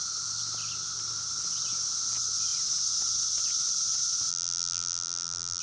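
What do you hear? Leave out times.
A chorus of cicadas.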